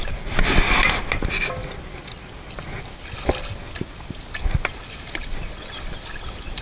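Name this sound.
water splashing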